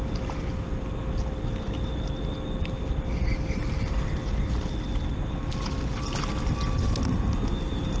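Wind rumbling on the camera microphone over a steady hum, with a few short sharp clicks and knocks about five and a half to seven seconds in, while a hooked fish is played and reached for from a kayak.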